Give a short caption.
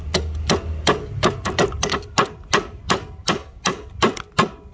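A handsaw cutting rosewood.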